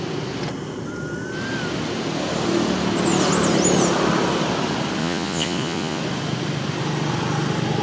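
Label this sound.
traffic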